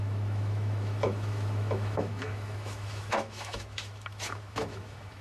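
Scattered light clicks and knocks of a shoe working the newly fitted gas pedal against the bare metal footwell, over a steady low hum.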